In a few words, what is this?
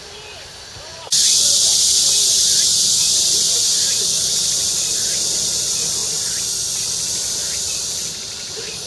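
cicada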